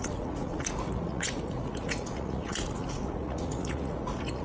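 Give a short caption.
Close-miked chewing of tender braised pig's trotters (jokbal): a string of soft, irregular wet mouth clicks and smacks.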